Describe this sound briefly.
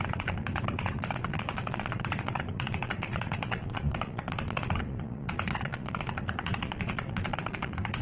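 Continuous fast typing on a modded Jargo TKL mechanical keyboard with hand-lubed Outemu Milk Peach switches, double-shot PBT keycaps, lubed stabilizers and foam and tape mods: a dense, steady stream of keystrokes, with a couple of brief pauses.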